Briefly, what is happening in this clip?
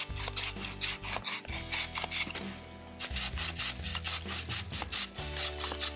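A small folding buck saw with an ash frame and steel blade cutting through a branch in quick, even back-and-forth rasping strokes.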